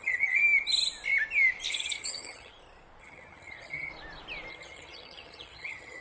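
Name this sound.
blackbird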